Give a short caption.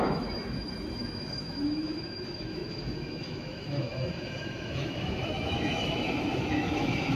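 London Underground Northern line tube train pulling out of the station. Its traction motors whine, rising in pitch as it gathers speed, over the wheels' rumble on the rails.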